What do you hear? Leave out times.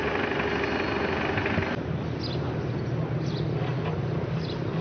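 Large diesel truck engines running steadily.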